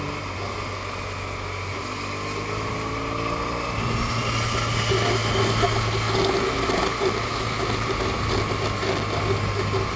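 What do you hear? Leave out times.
Vehicle engine running while under way, with wind noise. The engine note climbs in short steps several times as it speeds up and changes gear.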